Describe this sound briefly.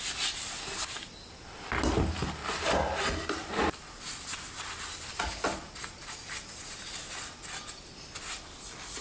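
Paintbrush bristles scrubbing degreaser over rusty, old-painted metal parts in quick back-and-forth wet strokes.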